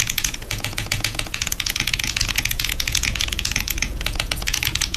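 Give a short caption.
Fast, continuous typing on a Ginkgo65 Pro custom mechanical keyboard with lubed Dang Keebs Cookies + Cream tactile switches, PBT keycaps and silicone-poron gaskets, broken by a few short pauses. It sounds a little muted because there is little room under the PCB for the sound to build up.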